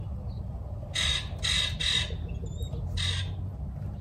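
A bird's harsh calls: three in quick succession about a second in, then one more near the end.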